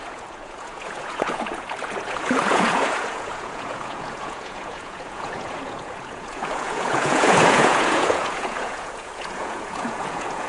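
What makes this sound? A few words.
water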